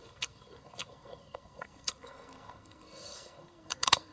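A few small sharp clicks from handling a small green mango over a bowl of chili sauce, then a crisp crunch near the end as the unripe mango is bitten into.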